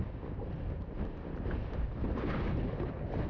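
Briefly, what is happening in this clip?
Wind buffeting the microphone in a steady low rumble.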